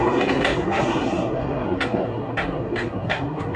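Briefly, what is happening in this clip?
Internal parts of a Lavazza Espresso Point EP 2100 coffee machine rattling as they are worked loose by hand.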